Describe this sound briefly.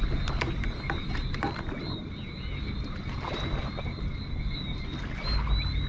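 A steady, high-pitched chirping chorus of small night creatures.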